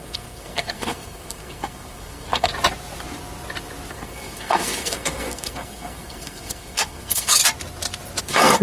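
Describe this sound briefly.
Scattered metallic clicks and clinks of a hand tool and small metal parts being worked on a Belmont dental X-ray head in a metal pan, at an uneven pace.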